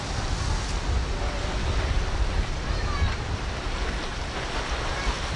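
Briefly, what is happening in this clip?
Sea surf and wind buffeting the microphone: a steady rush of breaking water with a gusty low rumble underneath.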